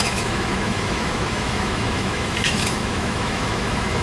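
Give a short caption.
Plastic garlic press clicking and clacking as garlic cloves are loaded and squeezed over the pot.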